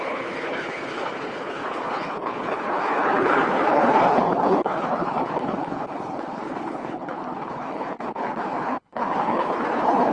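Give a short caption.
Road traffic passing.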